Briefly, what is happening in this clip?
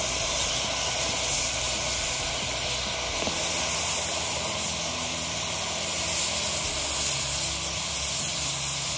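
Lithium iron phosphate (LiFePO4) RV battery venting after its cells were punctured by a 12-gauge shotgun blast, giving off a steady hiss as it pours out smoke.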